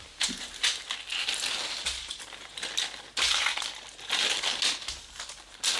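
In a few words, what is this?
plastic packaging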